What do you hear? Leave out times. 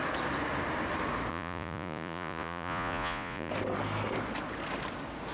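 Road traffic: a car passing.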